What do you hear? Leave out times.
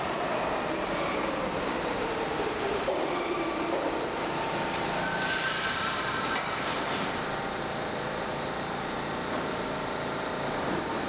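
An NYC Subway R32 train standing at a platform, its equipment humming and rumbling steadily.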